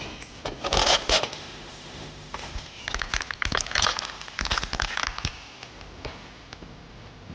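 Metal ice cream scoop clicking and scraping against a glass bowl and plate as vanilla ice cream is served. The clicks come in three quick spells: one about a second in, then two busier ones past the middle.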